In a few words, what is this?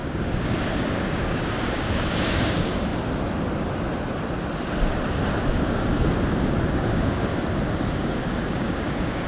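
ocean waves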